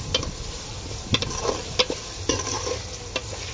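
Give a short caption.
A metal spatula stirring and scraping onion-tomato masala with whole spices as it fries in hot oil in a metal pot: steady sizzling with frequent clinks and scrapes of the spatula against the pot.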